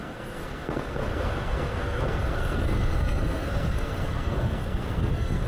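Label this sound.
vehicle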